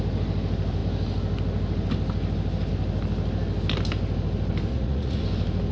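Generator set running steadily with an even low throbbing hum. A few light clicks come from microphone cables and metal connectors being handled in a plastic tub.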